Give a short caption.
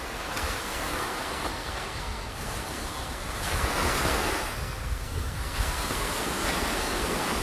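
Small waves breaking and washing up a sandy shore.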